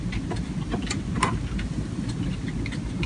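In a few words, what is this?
clicks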